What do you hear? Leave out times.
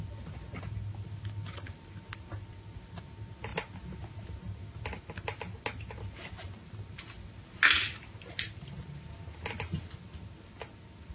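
Irregular soft clicks and scratches right at the microphone as a kitten paws and bites at a wand toy against the phone.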